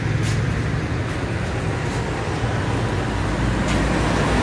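Steady rumble of street traffic, with a few faint ticks.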